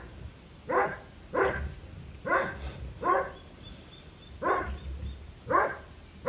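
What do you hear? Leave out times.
Anatolian shepherd dog barking at a gemsbok.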